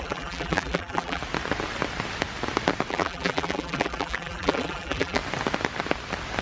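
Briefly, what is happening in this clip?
Steady rain falling, a dense patter of separate drop hits that keeps on without let-up.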